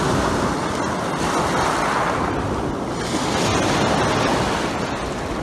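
Small Lake Superior waves washing over a beach of wet, rounded pebbles, the wash rising and falling in slow surges.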